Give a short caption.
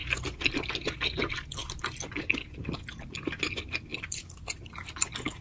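Close-miked chewing of food.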